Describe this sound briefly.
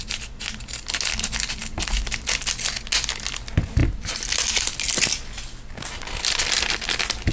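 Foil Pokémon card booster packs being torn open and their wrappers crinkling as the cards are handled, a continuous run of rustles and sharp clicks.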